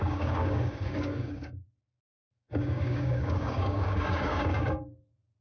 Sound effects > Other
Stone heavy - Scraping concrete
Granular heavy stone pushed onto a concrete surface. * No background noise. * No reverb nor echo. * Clean sound, close range. Recorded with Iphone or Thomann micro t.bone SC 420.
abrasive, avalanche, boulders, concrete, dirt, dust, earth, falling, granite, granular, gravel, grit, mountain, particles, pebbles, quarry, rock, rocks, rubble, rumble, scrap, scraping, stone, stones